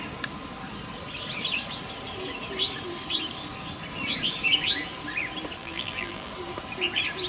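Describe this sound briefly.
Several red-whiskered bulbuls calling back and forth in short, quick, chattering phrases.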